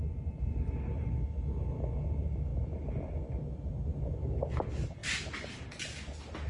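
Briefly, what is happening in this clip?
Low rumble of a handheld camera being carried.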